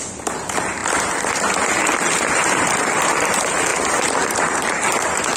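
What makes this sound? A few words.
applause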